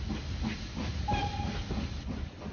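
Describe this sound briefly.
Steam train moving off, heard from an open coach window.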